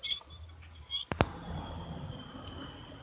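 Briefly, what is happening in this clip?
Small metal parts being handled on a workbench: a brass tube and pliers clink and tick against each other in a scattered run of clicks.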